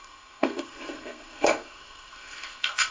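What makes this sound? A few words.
revolver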